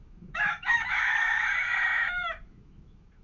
Whitehill, Nova Scotia, CANADA
A thunder storm moves in from the South East into rural Nova Scotia. Recorded on the North Side of a barn with free range chickens nearby.June 18th 2010. Recordist, Mark Brennan of Wild Earth Voices.
World Listening Day
NS, Canada, 18 July 2010